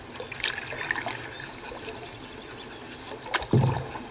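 Canoe paddle strokes: water dripping and trickling off the paddle blade beside a small boat. A single louder thump about three and a half seconds in.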